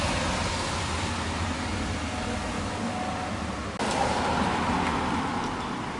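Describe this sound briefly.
Road traffic passing.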